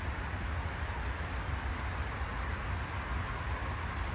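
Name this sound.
wind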